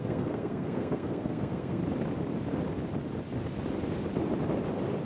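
Steady wind buffeting the microphone, over small waves breaking on a sandy beach.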